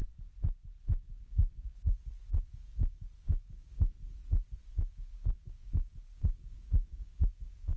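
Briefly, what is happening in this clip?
A human heart beating in a steady, even rhythm of low thumps, recorded close to the chest. It is the heart recovering after exercise.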